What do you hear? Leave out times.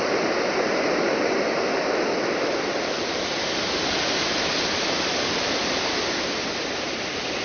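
Waterfall rushing steadily into a river. The sound swells and shifts in tone a few times but never stops.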